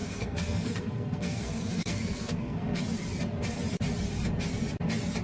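Aerosol spray paint can spraying in a series of short hissing bursts with brief gaps between them, over a steady low hum.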